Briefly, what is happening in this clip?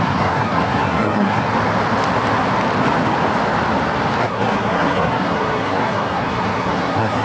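Steady roar of road traffic.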